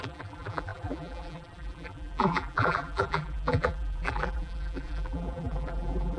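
A quick run of about a dozen sharp mechanical clicks and taps, like keys or small desk devices being pressed, bunched between about two and four and a half seconds in, over a low steady hum.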